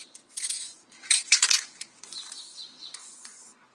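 Aerosol spray-paint can hissing in short bursts, the strongest about one and a half seconds in, mixed with quick metallic clicks and clinks of the can's mixing ball.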